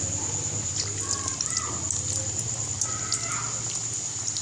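Potato roll samosas frying in hot ghee: a steady sizzle with scattered crackles and pops, over a steady low hum.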